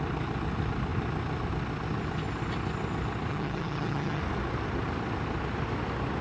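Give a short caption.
1999 Isuzu NPR street sweeper truck running, a steady, even diesel drone with sweeper machinery noise, as it creeps across gravel.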